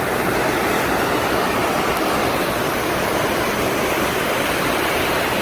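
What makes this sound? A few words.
rushing water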